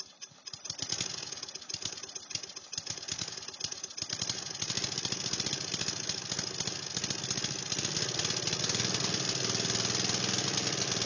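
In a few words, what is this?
lawn mower engine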